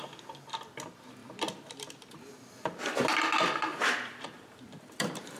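Ratchet wrench clicking in short runs on the connecting rod cap bolts inside a Briggs & Stratton 12 hp engine's crankcase, with metal tools clinking against the engine. The busiest stretch of rapid clicks comes about two and a half seconds in, with single clinks before and after.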